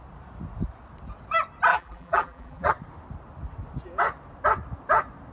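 A trained dog barking at a person it has found hiding, marking the find. There are eight sharp barks in two runs of four with a short pause between them, starting about one and a half seconds in.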